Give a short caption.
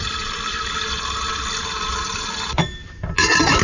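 Hand coffee-making at a small kitchen counter.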